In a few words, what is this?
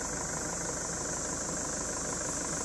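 cicada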